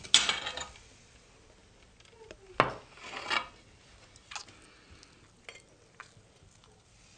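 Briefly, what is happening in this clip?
A cast-iron pot scraped and clanked over the hearth of a wood-fired masonry stove with a long-handled oven tool, and a metal fork clinking against the pot as boiled sausage is turned in its water. Sharp knocks and short scrapes come in scattered clusters.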